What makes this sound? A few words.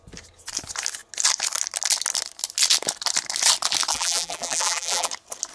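foil wrapper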